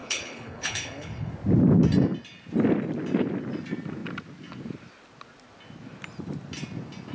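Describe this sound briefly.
Steel corral panels being fitted together: irregular metal clanks and clinks.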